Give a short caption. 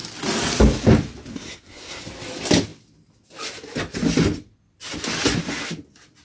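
Handling noises from unpacking a table saw: a run of rubbing and scraping bursts of packaging and parts.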